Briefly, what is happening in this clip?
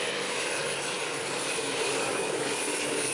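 Basler BT-67, a Douglas DC-3 converted to two Pratt & Whitney PT6A turboprops, passing close on landing: propeller drone with a high turbine whistle.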